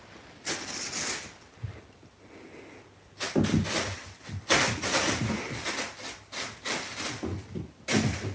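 Thin plastic bag rustling and crinkling as a kitten bats at it and gets tangled in it. There is a short burst about half a second in, then almost continuous rustling from about three and a half seconds in.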